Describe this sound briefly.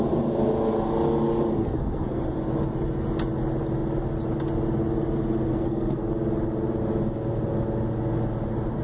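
Car engine and road noise heard from a moving car, steady for the most part.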